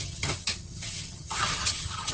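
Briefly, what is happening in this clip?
Footsteps crunching in dry leaf litter and leaves rustling as a person pushes through undergrowth.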